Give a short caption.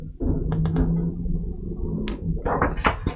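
A printed paper record insert being handled and turned over.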